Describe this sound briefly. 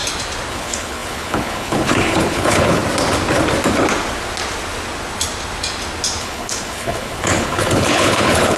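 Plastic engine splash pan being lined up under the car and its Torx screws started.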